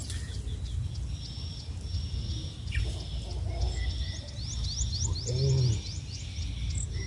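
Outdoor birdsong over a low rumble of wind on the microphone: a steady high note runs through, with a quick trill of short rising chirps a little past the middle. A brief low call or grunt near the same moment is the loudest sound.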